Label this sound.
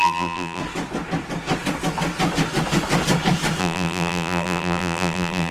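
steam locomotive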